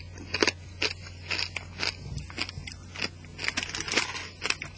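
Pork crackling being chewed: a steady run of crisp crunches, about three or four a second.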